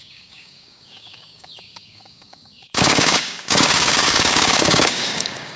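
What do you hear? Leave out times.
Suppressed RPB MAC-10 (M10) submachine gun firing full auto in two bursts.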